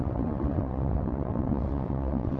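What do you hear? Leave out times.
Steady road and engine noise inside a moving car's cabin, a low even rumble.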